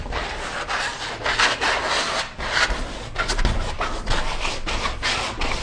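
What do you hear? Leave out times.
A rubber scraper dragged over a stretched canvas, spreading paint in repeated scraping strokes, one after another.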